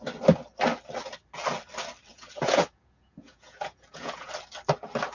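Rummaging through a box of jewelry pieces: irregular rustling and clattering in short bursts, with a brief pause about three seconds in.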